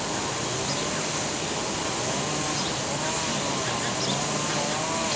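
Distant two-stroke brush cutter (string trimmer) running, its buzzing whine rising and falling in pitch about once a second.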